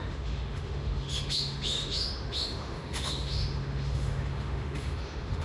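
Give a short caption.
Small songbirds chirping in the trees.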